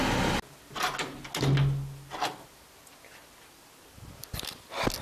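About a second of steady noise that cuts off suddenly. Then a quiet small room with a few scattered knocks and clicks, a brief low hum about one and a half seconds in, and two sharp clicks near the end.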